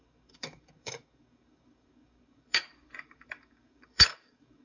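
Tea mug's ceramic lid and stainless-steel infuser clinking as they are handled and set down: two light knocks, then a clink followed by a few small ticks, and a sharper ringing clink near the end, the loudest of them.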